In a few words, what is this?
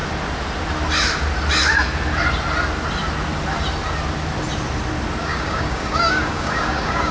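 bird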